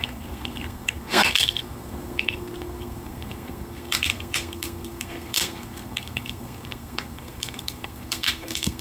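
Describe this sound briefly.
Boiled snow crab leg shells being cracked and picked apart by hand: scattered sharp cracks and snaps with small clicks between them.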